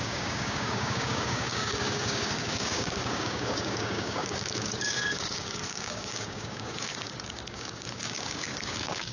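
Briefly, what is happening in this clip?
Crinkling and crunching of a Nestlé Lion Peanut chocolate bar being unwrapped and eaten: many small crackles over a steady background hum.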